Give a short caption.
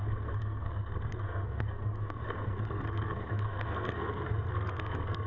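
Vehicle engine drone and tyre noise heard from inside the cab while driving on a rain-soaked road.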